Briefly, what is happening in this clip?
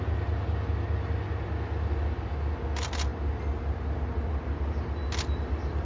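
Loaded freight train rolling by with a steady low rumble.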